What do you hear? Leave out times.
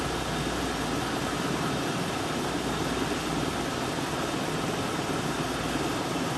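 Airbus ACH135 helicopter's turbine engines and rotor running steadily.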